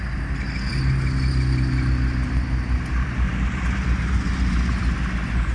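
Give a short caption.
Diesel freight locomotives rumbling closer.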